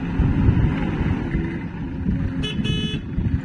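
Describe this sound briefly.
JCB 3DX backhoe loader's diesel engine running steadily as the machine pushes its front bucket through wet soil.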